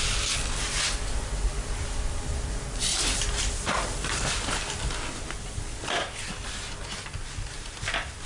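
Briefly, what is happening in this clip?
Scattered light knocks, shuffles and rustles of a person moving about and settling in at a piano.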